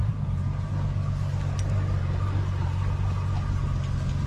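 Outboard motor idling steadily, an even low drone with a faint higher whine over it.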